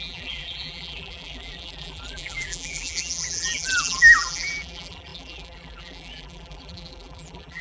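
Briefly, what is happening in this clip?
Small songbirds calling in woodland: many short, sharp down-slurred chirps.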